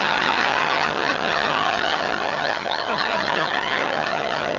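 Audience laughter, many voices at once, breaking out suddenly and carrying on loudly before easing slightly toward the end.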